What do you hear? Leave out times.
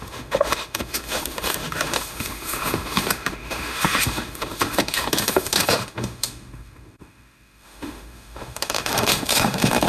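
Hands handling cardboard-and-plastic toy packaging: a series of taps, clicks and crinkles with short pauses.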